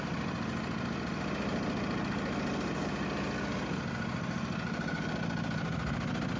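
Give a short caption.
Small single-cylinder GX200-type clone engine of a Twister-style longtail surface-drive boat motor, running steadily.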